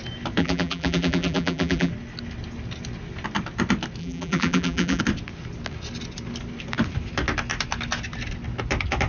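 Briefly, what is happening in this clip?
Hammer rapping on a screwdriver held against the spindle nut of a Dana 60 rear axle hub, metal on metal.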